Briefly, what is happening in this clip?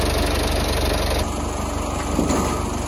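Massey Ferguson MF 30 loader tractor's engine running steadily as the tractor works its front loader moving logs.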